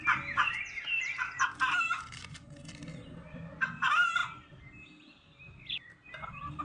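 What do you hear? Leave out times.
Chickens clucking.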